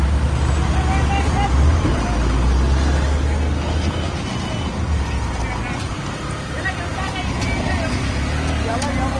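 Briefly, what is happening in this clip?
Traffic-jam noise: motorcycle and truck engines running at low speed close by, with people's voices in the background.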